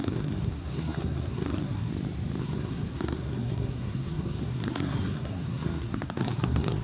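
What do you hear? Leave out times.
Domestic cat purring steadily, close up.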